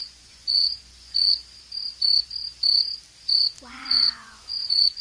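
Crickets chirping, short high chirps about two a second, some in quick runs. About three and a half seconds in, a brief voice sound falls in pitch.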